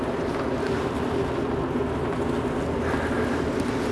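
Steady hum of an electric fan moving air, with a constant low drone.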